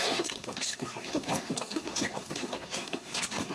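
Close-up eating sounds of two people eating fried rice by hand: chewing and lip smacks in a dense run of quick wet clicks, with fingers mixing rice on steel plates.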